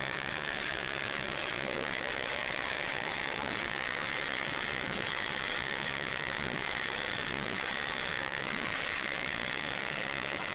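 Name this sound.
gas turbine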